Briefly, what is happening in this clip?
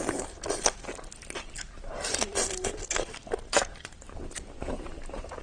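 Close-miked crunching, biting and wet chewing of whole shrimp in their shells, soaked in chili sauce: many short, irregular crunches and clicks.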